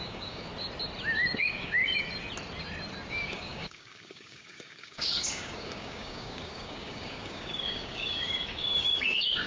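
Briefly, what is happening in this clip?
Small birds chirping and trilling in short, repeated high calls over a faint steady hiss of open air.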